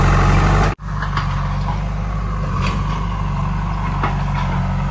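Diesel engine of a JCB 3DX backhoe loader (Kirloskar engine) running loudly under digging work, cut off abruptly by an edit about a second in. After the cut the engine is heard more quietly, running steadily, with a few faint clicks.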